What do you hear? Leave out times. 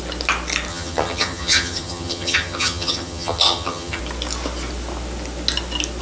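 Close-miked eating by hand: chewing, with wet smacking and clicking mouth sounds from sauce-soaked seafood-boil food.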